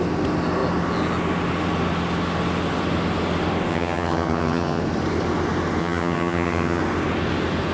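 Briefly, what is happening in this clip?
A steady engine drone that holds one pitch throughout.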